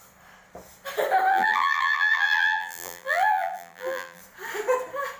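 A man and a woman laughing together in fits, with a high rising squeal of laughter about three seconds in.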